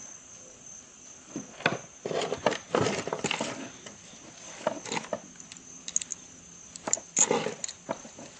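Buttons, thread spools and small metal parts clicking and rattling in a sewing machine drawer as a hand rummages through them, in irregular clusters from about one and a half seconds in. A steady high insect chirring runs underneath.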